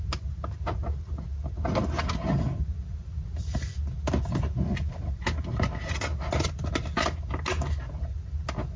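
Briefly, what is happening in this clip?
Hands handling a Sony Discman D-J50 portable CD player: scattered light clicks and plastic rubbing as it is lifted and tilted.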